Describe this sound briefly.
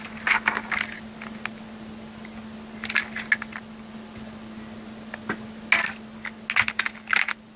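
Metallised foil packaging bag crinkling and crackling in irregular bursts as the reels of LED strip and the remote are handled on it. A faint steady hum runs underneath.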